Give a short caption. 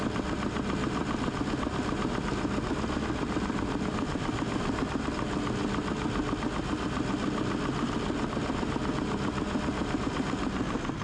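Cat D3 dozer's diesel engine running steadily under load while it pushes and rakes debris.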